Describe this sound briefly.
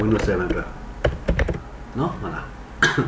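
Computer keyboard typing: runs of quick key clicks with short pauses between them.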